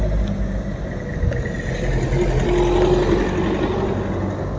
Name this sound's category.
Sound effects > Vehicles